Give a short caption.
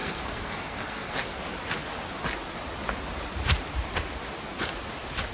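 A hiker's footsteps on a rocky dirt trail.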